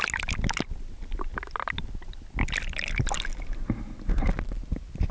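Pond water sloshing and splashing against a waterproof action-camera housing riding at the waterline of a moving kayak. It comes in irregular splashy bursts about once a second over a steady low gurgling rumble.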